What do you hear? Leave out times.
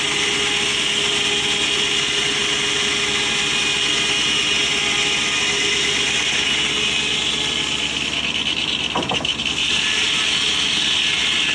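Belsaw circular sawmill blade ripping a 2x12 board from a pine cant: a steady sawing hiss and whine.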